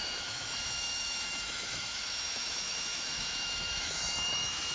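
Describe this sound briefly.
Milwaukee M18 FUEL cordless drill driver running flat out in first gear, a steady high motor whine as it turns a homemade propeller shaft driving an inflatable boat. A constant low rushing of water and wind lies underneath.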